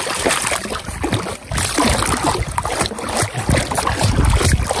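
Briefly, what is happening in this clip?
Water splashing and sloshing close to the microphone as a Labrador puppy paddles through it, many small irregular splashes in quick succession.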